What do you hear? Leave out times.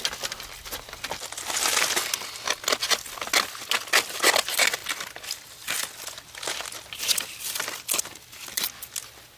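Birch bark being peeled and torn by hand.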